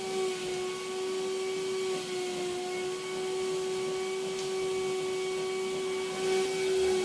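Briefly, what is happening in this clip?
Vacuum cleaner running steadily as its hose nozzle is worked over a mattress: a continuous motor whine with airflow hiss, its pitch dipping briefly a couple of times.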